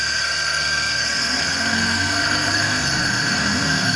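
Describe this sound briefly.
A few sharp metallic knocks and clicks.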